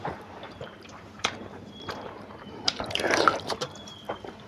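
Wet squishing and small splashes of a hand mashing water-soaked rice (basi pakhala) in a steel bowl, mixed with chewing. The loudest burst comes about three seconds in.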